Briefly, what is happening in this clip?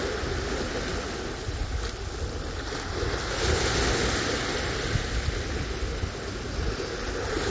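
Small waves lapping and washing up over sand and pebbles, swelling now and then as a wave runs in, with wind rumbling on the microphone.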